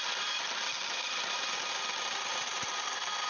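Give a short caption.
Makita XGT PB002G 40V brushless portable bandsaw running at top speed, its used blade cutting through a metal reciprocating-saw shoe with a steady whine over a grinding rasp.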